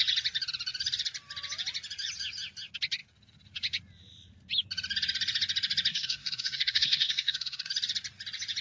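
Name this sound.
birds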